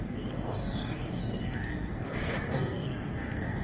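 Fingers mixing and squeezing biryani rice on a plate, soft squishes with a brief louder rustle about two and a half seconds in. Faint high-pitched chirps in the background.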